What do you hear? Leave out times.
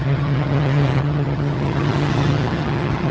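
Steady road traffic noise with a vehicle engine running underneath.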